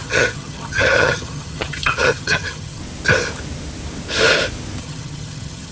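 A person breathing heavily in a series of short, shaky gasps and breathy exhalations, about eight in all, the longest about a second in and near four and a half seconds.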